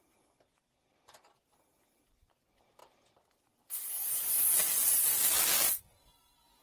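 Refrigerant gas hissing loudly out of a mini-split's service port for about two seconds as the charging hose's valve-depressor end is screwed on and pushes open the Schrader valve core, then cutting off sharply. Before it come a few faint clicks from handling the brass fittings.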